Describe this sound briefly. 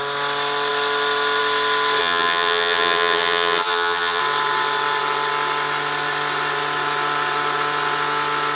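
Small electric motors of a homemade magnetic heater rig, its DC water pump among them, running with a high steady whine.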